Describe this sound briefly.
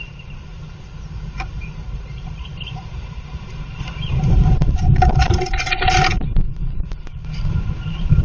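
A great tit moving about inside a wooden nest box: claws scratching and scraping on the wooden floor, with knocks and rustles as it shifts around.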